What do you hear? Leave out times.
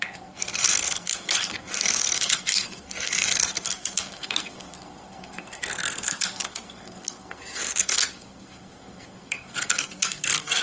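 A knife shaving flakes off an old, dry bar of soap: crisp scraping strokes in quick runs, with brief pauses between them.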